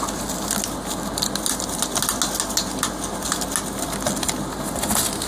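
Several hamsters lapping cola from a small ceramic dish: irregular small, sharp clicks and ticks over a steady low hum.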